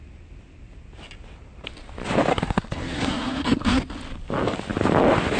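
Close, irregular rustling and crunching of winter clothing and frozen snow as the angler moves about and handles his gear, with many small clicks. It starts about two seconds in, after a quiet start.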